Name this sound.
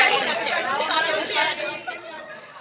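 people talking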